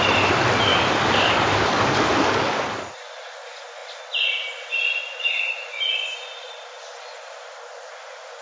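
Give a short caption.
Nature ambience.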